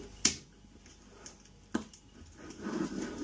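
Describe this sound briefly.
A plastic sour-cream tub being handled.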